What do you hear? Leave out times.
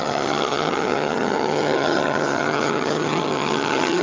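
Racing powerboat engine running hard at high speed.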